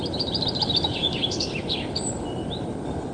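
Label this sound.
bird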